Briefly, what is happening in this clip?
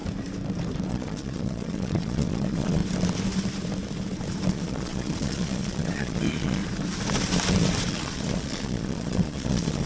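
Lectric XPeak e-bike ridden along a dirt trail: a steady hum from its 750-watt hub motor under assist, with wind buffeting the microphone and scattered knocks and rattles from bumps in the trail.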